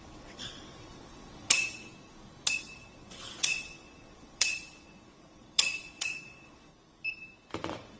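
Sharp plastic clicks about once a second from a dental LED lamp head being turned and adjusted by hand, most of them followed by a short high ping, with a heavier clunk near the end.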